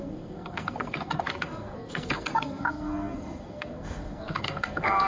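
Typing on a computer keyboard: bursts of quick, irregular key clicks, with a brief voice sound near the end.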